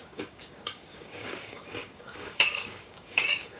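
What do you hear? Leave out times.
A spoon clinking and scraping against a bowl in short, irregular runs of clinks while someone eats from it.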